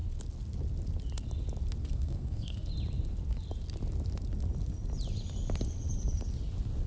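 Wood fire burning in a fireplace: a steady low rumble of flames with scattered crackles and pops, and a few short, faint high-pitched squeaks or whistles.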